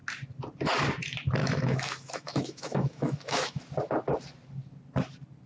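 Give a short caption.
Crinkling, rustling and scraping as hands handle and open a cardboard trading-card box.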